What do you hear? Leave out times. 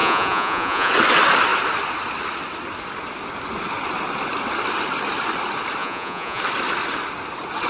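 Sea waves washing onto a sandy beach.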